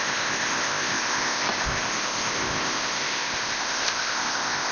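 Steady rush of moving water, with one sharp click about one and a half seconds in.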